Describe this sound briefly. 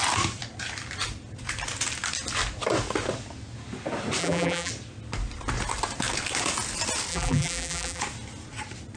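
2021 Panini Contenders Baseball card-pack wrappers being torn open and crinkled by hand, in scattered irregular bursts with small clicks and taps of handling.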